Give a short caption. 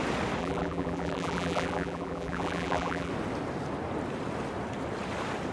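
Harbour water lapping and splashing over a steady rush of wind-like noise.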